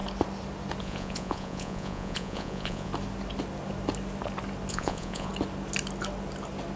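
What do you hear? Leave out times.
Close-miked chewing and mouth sounds of eating soft, sticky Thai desserts: many short, sharp mouth clicks scattered throughout, over a steady low hum.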